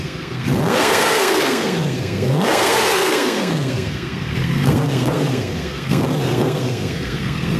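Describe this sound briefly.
Honda CBR1000RR inline-four through an Akrapovič slip-on exhaust, free-revved on the stand.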